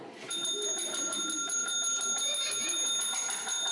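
A reception desk service bell struck rapidly over and over, starting about half a second in, so that its ringing runs on continuously to summon the receptionist.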